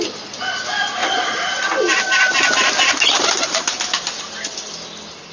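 Domestic pigeons cooing in low, wavering calls, with higher bird calls early on and a fast run of sharp clicks through the middle seconds.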